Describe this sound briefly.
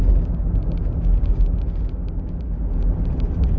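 Steady low rumble of engine and road noise heard from inside a moving truck's cab.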